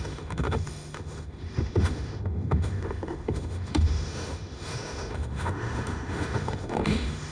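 A plastic door trim piece is worked loose by a gloved hand, with the plastic rubbing and scraping. Sharp clicks from its clips come about two, four and seven seconds in, the last the loudest.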